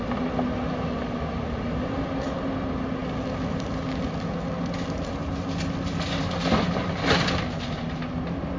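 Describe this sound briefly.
Hyundai crawler excavator's diesel engine running steadily under hydraulic load.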